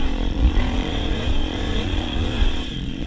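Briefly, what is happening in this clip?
Honda CRF250F dirt bike's single-cylinder four-stroke engine under way on a trail, its pitch climbing and dropping back again and again as the throttle is worked, with an occasional knock.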